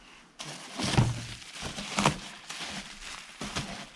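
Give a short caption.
Bubble wrap and foam packaging being handled and shifted in a cardboard box.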